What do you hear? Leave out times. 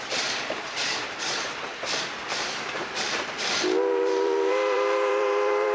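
1917 Baldwin 2-8-0 steam locomotive No. 81 working a train.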